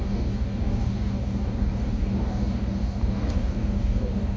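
Steady outdoor street ambience: a constant low hum under an even rush of noise, with no single event standing out.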